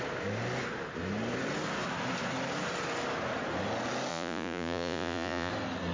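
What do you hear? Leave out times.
Land Rover Discovery TD5's five-cylinder turbodiesel engine working off-road.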